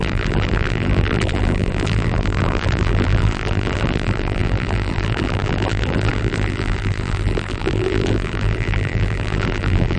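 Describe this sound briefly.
Mountain bike descending a rocky, loose dirt singletrack: wind buffeting on the bike-mounted camera's microphone, with many sharp rattles and knocks as the bike and its knobby tyres run over stones.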